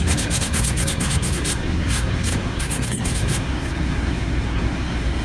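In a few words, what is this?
tweezers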